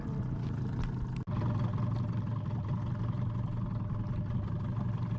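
Yamaha 9.9–15 outboard motor running steadily, freshly pull-started. The sound drops out for an instant about one and a half seconds in.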